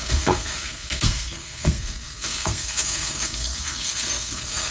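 Gloved hands handling a bunch of bananas in a plastic colander, pulling one banana off: a few light knocks and rustles in the first three seconds, then quieter handling.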